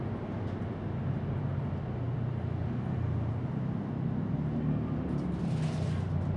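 Steady low outdoor background rumble, with a brief hiss about five and a half seconds in.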